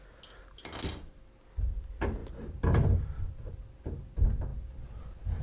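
Ford truck outside door handle assembly being fitted by hand onto a steel reinforcement plate inside the door shell: a series of about six metal knocks and clanks, the sharpest about a second in.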